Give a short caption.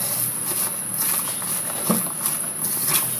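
Cauliflower florets squished and tossed by hand in a thick wet spice batter in a steel bowl: soft, irregular squelching and patting as the pieces are coated. A steady high-pitched whine runs underneath.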